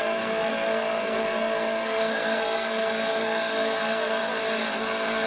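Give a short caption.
CNC wood-turning lathe running, its spindles spinning two wooden blanks while the tools cut them: a steady machine hum with a pitched whine over the hiss of cutting wood.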